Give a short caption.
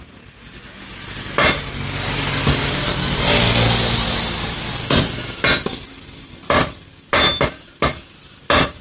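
Butcher's cleaver chopping chicken on a wooden chopping block: sharp, irregular chops, some in quick runs of several strokes.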